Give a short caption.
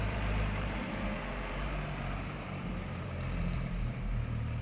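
Wind and road noise from pacing a vehicle at highway speed.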